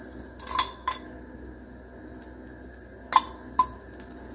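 Small metal spoon clinking against a stainless steel cup of cooking oil as oil is scooped out: four light clinks in two pairs, about two seconds apart.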